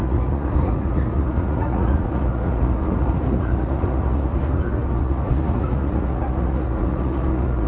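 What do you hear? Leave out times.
Inside a JR 115 series 1000 subseries electric motor car running at a steady pace: a steady low rumble of wheels and bogies under a constant motor hum, with a few faint ticks.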